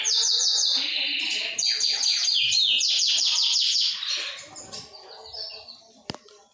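Canaries singing: fast trills of rapidly repeated high notes for about four and a half seconds, then softer chirps. A single sharp click about six seconds in.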